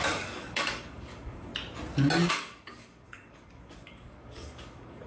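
Metal chopsticks and spoons clicking against bowls on a metal tray during a meal, a few sharp clinks in the first couple of seconds and then lighter ones. A short voice-like murmur from one of the eaters about two seconds in.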